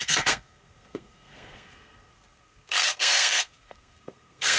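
Cordless drill run in short trigger bursts: a quick rattle of clicks just after the start, then two brief spells of the motor running, about three seconds in and again near the end.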